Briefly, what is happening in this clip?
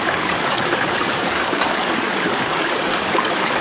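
Steady rush of running water.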